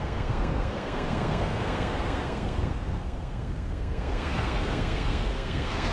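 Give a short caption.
Ocean surf breaking and washing up the beach, with wind buffeting the microphone as a low rumble.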